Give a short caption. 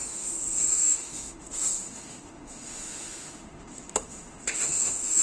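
Dry long-grain rice pouring from a plastic measuring cup into a clay pot, the grains hissing and rattling in several short pours.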